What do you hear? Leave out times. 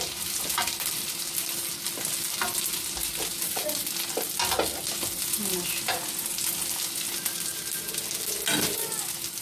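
Banana-peel burger patties sizzling in oil in a nonstick frying pan, a steady hiss. Scattered scrapes and taps of a spatula against the pan as the patties are turned.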